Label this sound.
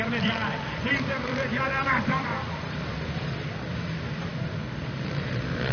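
dirt bike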